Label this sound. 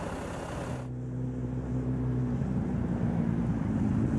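engine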